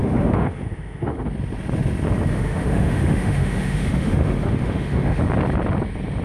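Wind buffeting the microphone: a steady low rumble that rises and falls.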